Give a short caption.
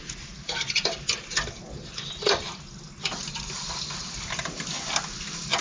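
Intermittent clicks, knocks and scrapes of hand work on a tractor headlamp. A new lamp unit is being seated in the front grille, and its plastic beam adjusters are turned with a screwdriver and by hand, with a few sharper knocks along the way.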